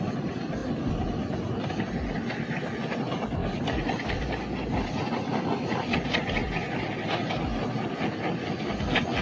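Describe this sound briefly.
Handheld gas blowtorch running steadily with a loud hissing jet as its flame plays over a scooter carburetor.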